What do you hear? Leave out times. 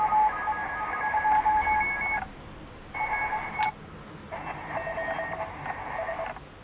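Sony ICF-SW7600GR shortwave radio's speaker output while it is tuned around 7 MHz: stretches of band hiss with several steady whistling tones, cut by short drops in sound as the frequency is stepped. A couple of sharp clicks come through.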